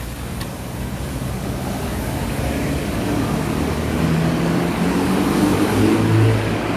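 Cars driving through a road underpass, their engine and tyre noise growing steadily louder as they approach, loudest shortly before the end.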